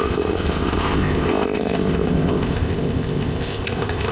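Car engine idling, a steady low hum heard from inside the cabin, with a short click just before the end.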